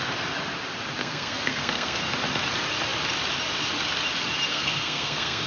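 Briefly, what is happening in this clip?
Electric model trains rolling along the layout's track.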